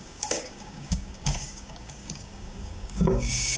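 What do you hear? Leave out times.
Handling noise: scattered light clicks and rustles of things being moved about.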